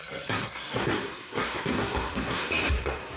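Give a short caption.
Boxing gloves landing on gloves and bodies, with footwork thudding on a hardwood floor and brief high squeaks of sneakers on the wood, in an irregular flurry throughout.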